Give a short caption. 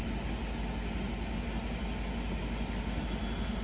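Amtrak California F59PHI diesel locomotive (EMD 12-cylinder two-stroke 710 engine) running beside the platform, a loud, steady low drone.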